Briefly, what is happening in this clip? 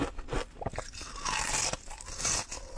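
Thin sheets of ice being bitten and chewed: a dense run of sharp crunching and crackling, one bite after another.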